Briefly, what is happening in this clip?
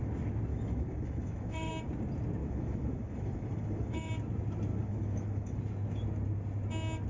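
Steady drone of a Volvo 8400 city bus's engine and road noise heard from inside the cabin.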